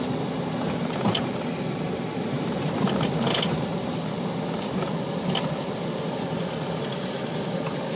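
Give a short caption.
Inside a vehicle's cabin while driving slowly on an unpaved dirt road: a steady low rumble of engine and tyres, with a few sharp clicks and rattles scattered through it.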